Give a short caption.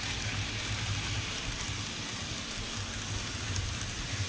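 N-gauge model trains, Micro Ace 811 series and KATO 885 series, running on the layout track: a steady hiss of small metal wheels rolling on the rails with a low rumble.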